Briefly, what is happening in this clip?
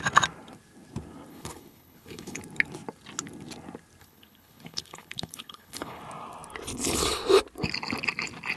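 Rice being tipped into a ceramic bowl of pork-and-rice soup and mixed in with wooden chopsticks.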